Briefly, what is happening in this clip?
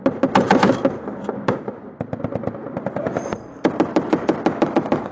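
M2 .50 caliber heavy machine gun firing repeated bursts of rapid shots, some short and some longer, with brief pauses between them.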